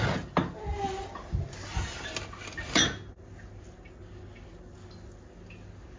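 Light knocks and clatter of ceramic dishes, a few short clicks in the first half, the loudest a sharp click about two and a half seconds in.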